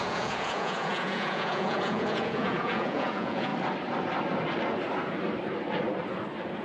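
Jet aircraft flying over: loud, steady engine noise.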